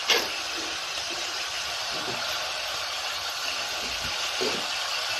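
Ghevda (flat bean) pods sizzling in hot oil in a steel pot, a steady hiss, with one short knock about a third of a second in.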